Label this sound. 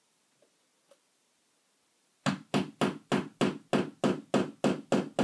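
clicking mechanism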